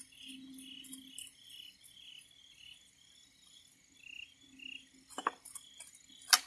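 Crickets chirping in a steady, pulsing night chorus. A little past the middle come two sharp clicks about a second apart, with faint ticks scattered throughout.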